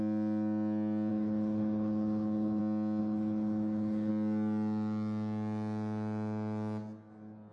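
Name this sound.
ship horn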